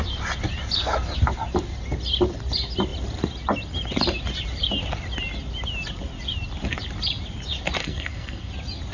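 Birds chirping in quick runs of short, falling calls, over a low steady outdoor background, with scattered short clicks and knocks.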